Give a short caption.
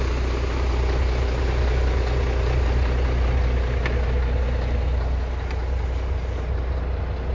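MAN 19.422 tractor unit's straight-six diesel engine idling steadily, an even low rumble.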